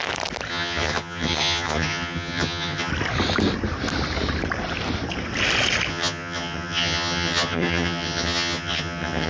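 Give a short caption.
Paddling on calm water: small splashes, drips and water lapping at the hull, with scattered sharp clicks, over a steady low wind rumble on the microphone.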